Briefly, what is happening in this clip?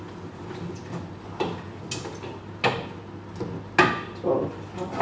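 A spoon stirring bolognese in a stainless steel stockpot, knocking and scraping against the pot's sides in irregular clinks.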